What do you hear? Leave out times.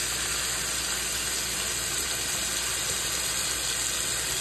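Kitchen tap running into a bowl of peeled potatoes in a sink.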